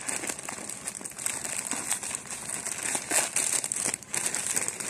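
Plastic courier bag crinkling and rustling as hands pull it open, an irregular crackle throughout.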